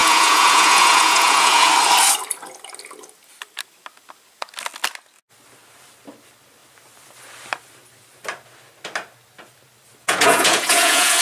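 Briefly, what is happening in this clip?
Toilets flushing.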